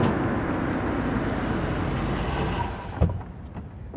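A car running and drawing up, its steady noise dropping away about three seconds in, followed by a single soft knock.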